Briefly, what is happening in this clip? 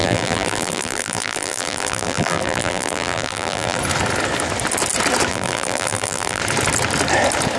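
Bicycle ridden along a rough dirt path: steady tyre noise and rattling from the bike.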